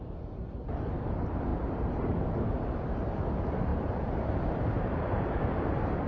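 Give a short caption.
City ambience.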